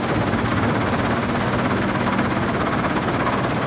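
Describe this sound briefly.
Diesel engine of a New Holland Kobelco E305C excavator working through a dig-and-load cycle, its note shifting as the load changes, over the steady running of a Terex Finlay 883+ mobile screening plant.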